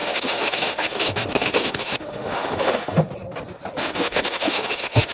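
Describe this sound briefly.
Hand trowel scraping and rubbing over cement mortar in repeated, irregular strokes, with a few sharp clicks of the blade.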